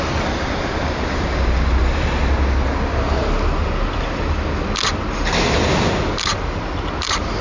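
Three sharp shutter clicks from a Fujifilm X-T30 mirrorless camera in the second half, over a low steady rumble.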